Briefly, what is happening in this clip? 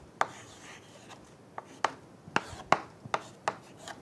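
Chalk writing on a chalkboard: about a dozen sharp, irregularly spaced taps as the chalk strikes the board, with short scratches between them.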